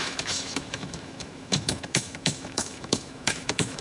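Plastic clips on a tent body being snapped onto its poles: a soft rustle of tent fabric, then a quick run of sharp clicks, about four a second, in the second half.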